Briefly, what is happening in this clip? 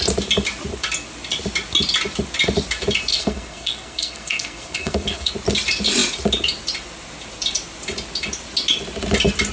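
Hands dredging seasoned spareribs in flour in a stainless steel mixing bowl: soft rustling, with a few dull thumps as the ribs hit the bowl, over a continuous patter of faint small ticks.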